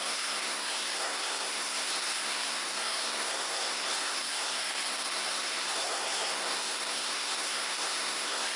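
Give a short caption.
Heavy rain on a factory roof, with water pouring through the roof onto the floor below: a steady, even rushing hiss that does not let up.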